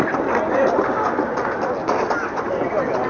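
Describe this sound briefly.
Overlapping voices of several people talking and calling out at once, with scattered light clicks mixed in.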